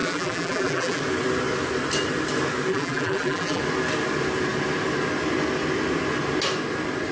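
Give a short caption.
Metal ladle knocking and scraping in an aluminium wok as garlic and onion fry in hot oil, with small crackles.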